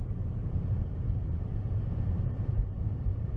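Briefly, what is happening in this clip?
Steady, loud low rumble of road and wind noise inside a moving car's cabin at highway speed.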